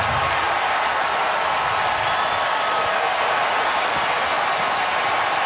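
Stadium crowd cheering and applauding, a steady roar of noise that holds level throughout.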